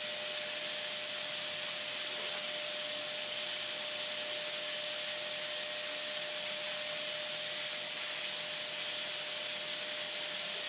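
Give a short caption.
Dirt Devil Power Reach multi-cyclonic bagless canister vacuum running steadily on carpet: a constant rushing hiss of air with a steady motor whine over it, and a few faint knocks of the wand.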